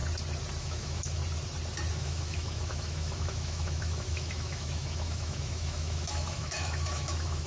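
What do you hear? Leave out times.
Shankarpali sizzling as they deep-fry in hot oil in a metal kadhai, under a steady low hum.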